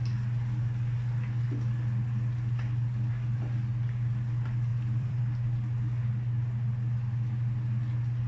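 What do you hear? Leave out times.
A steady low hum throughout, over a faint sizzle from a frying pan of bottle gourd and ground pork, with a few light clicks from the pepper grinder and the spatula against the pan.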